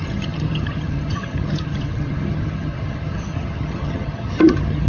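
Water pouring steadily into a plastic bottle, filling it as the level rises, over a steady low hum. One sharp click about four and a half seconds in.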